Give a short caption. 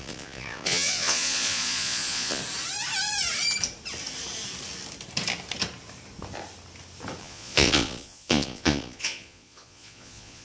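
A house door being handled and opened, with knocks, thumps and rustling.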